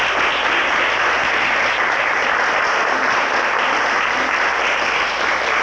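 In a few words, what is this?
applause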